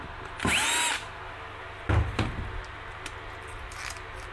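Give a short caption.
Bosch GSB 120-LI cordless drill/driver backing screws out of the plastic base of an electric sauna steamer, in several short runs of its motor.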